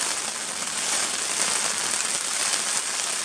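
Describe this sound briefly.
Rain pattering steadily on the tent fabric overhead, a dense, even patter heard from inside the tent.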